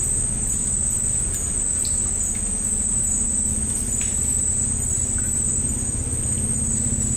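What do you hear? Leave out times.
Steady high-pitched trilling of a night insect chorus, crickets among them.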